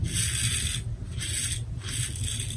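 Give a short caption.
1969 Gillette Black Beauty adjustable double-edge safety razor with a Voskhod blade scraping through lathered stubble on the neck.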